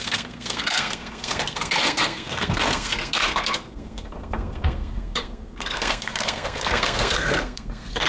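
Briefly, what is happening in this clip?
Aluminium foil over a roasting pan crinkling and rustling as it is handled, in irregular bursts, with a few knocks of the pan and oven door.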